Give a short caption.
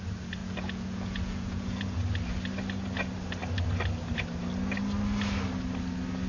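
A small engine running steadily at low speed, its pitch creeping slightly upward, with scattered sharp clicks and crunches over it.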